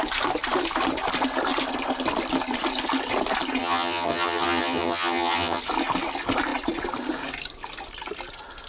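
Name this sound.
liquid pouring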